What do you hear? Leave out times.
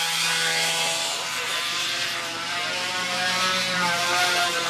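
Engine of a control-line aerobatic (F2B) model aircraft running in flight, its pitch wavering up and down.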